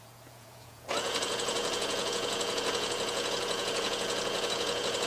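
Electric domestic sewing machine running at a steady speed, stitching jersey fabric. It starts about half a second in, runs evenly for about four and a half seconds and stops shortly before the end.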